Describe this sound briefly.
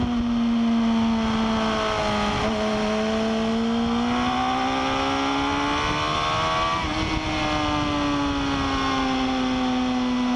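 Suzuki GSX-R1000 K8's inline-four engine heard onboard at speed, its pitch rising and falling with the throttle, over wind noise on the microphone.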